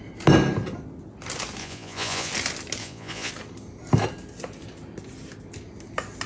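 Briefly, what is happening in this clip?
A spatula scraping and knocking against a stainless steel mixing bowl while cream cheese icing is scraped into a plastic bag, with the bag crinkling. A few sharp knocks stand out.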